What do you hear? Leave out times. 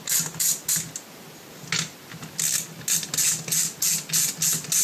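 A ratcheting hand tool working a bracket fastener on a motorcycle carburettor bank.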